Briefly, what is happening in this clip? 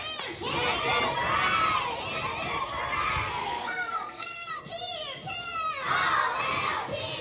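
A group of children shouting and cheering together, many voices at once.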